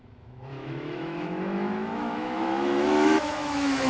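Ford Fiesta ST180's turbocharged four-cylinder engine, breathing through a stainless tubular exhaust manifold, pulling hard with its pitch climbing for about three seconds, then dropping suddenly and falling away.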